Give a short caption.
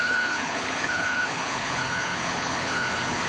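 An AEC Mercury dump truck running, with a steady diesel engine sound.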